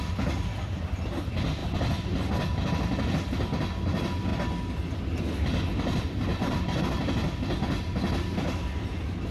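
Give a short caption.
Freight cars of a CSX train rolling steadily past, a continuous deep rumble with a rapid, irregular clatter of steel wheels striking the rail joints and the diamond crossing.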